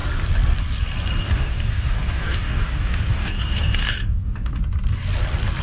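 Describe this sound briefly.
Light metallic clicks and rattles of fishing tackle being handled while a hook is changed, over a steady low rumble.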